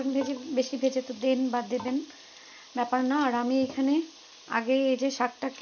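Sliced onions, garlic and green chillies sizzling in hot oil in an aluminium pan, stirred with a wooden spoon. A woman's voice talks over it in three stretches, with the sizzle heard alone in short gaps.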